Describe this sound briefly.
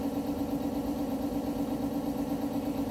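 Steady, loud engine-like motor hum at an unchanging pitch.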